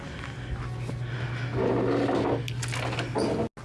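Indoor store background: a steady low hum, with a louder, brief noisy sound about two seconds in and a short dropout near the end.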